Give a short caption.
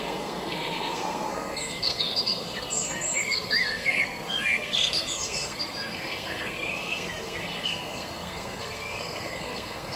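Small birds chirping and singing over a steady rural background noise.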